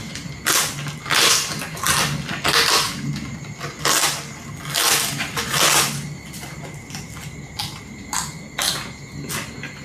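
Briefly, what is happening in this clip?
Close-up crunching of thin, crispy flatbread crackers being bitten and chewed, a series of sharp crackling crunches.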